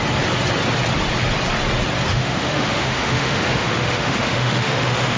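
Shallow mountain creek running over rocks and riffles: a steady rush of flowing water.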